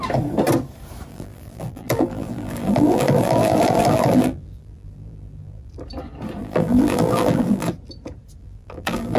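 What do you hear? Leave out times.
Computerized sewing machine stitching in stop-and-go runs.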